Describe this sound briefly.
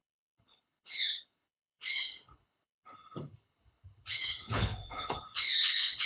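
A series of harsh, high-pitched animal squawks.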